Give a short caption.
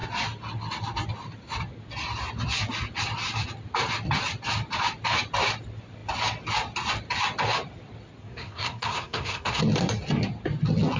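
Small paintbrush brushed quickly back and forth over a paper picture on the side of a can.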